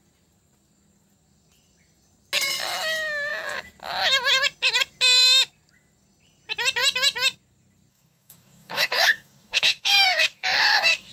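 Indian ringneck parakeet calling and chattering in short bursts of high, pitched notes that bend and sweep, starting about two seconds in. A quick rapid-fire run of notes comes around the middle.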